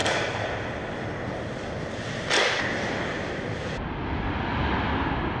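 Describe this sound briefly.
Ice hockey play in an arena.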